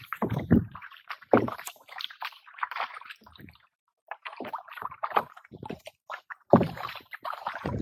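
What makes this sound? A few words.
kayak paddling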